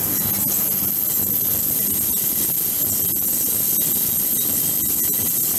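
Ultrasonic cleaning tank running with water, giving a steady hiss and a high steady whine, with water churning around a slowly turning acrylic drum and faint scattered clicks.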